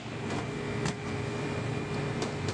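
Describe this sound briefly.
Commercial kitchen background: a steady mechanical hum with a faint steady tone under it, broken by about seven sharp knocks and clicks at irregular intervals.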